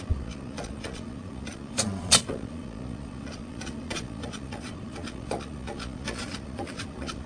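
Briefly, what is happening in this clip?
Steady machine hum from the running Parkside stick welder, with scattered metallic clicks and taps as the electrode holder and rod are handled.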